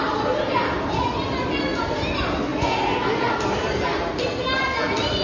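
A group of children's voices, overlapping and continuous.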